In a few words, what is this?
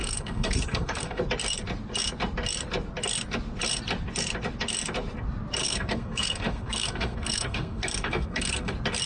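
ratchet wrench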